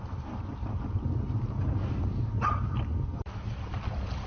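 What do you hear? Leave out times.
Steady low wind rumble on the microphone.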